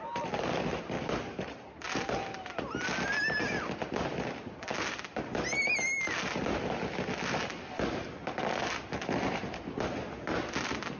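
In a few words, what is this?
fireworks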